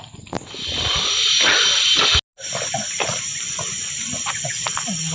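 Soft footsteps on a dirt track, then a steady high hiss of outdoor ambience that sets in about half a second in and runs on, broken by a brief dropout near the middle, with faint footsteps under it.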